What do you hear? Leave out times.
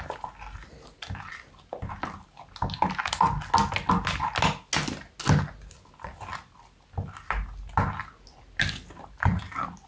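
A spatula stirring crunchy slime full of beads in a glass dish.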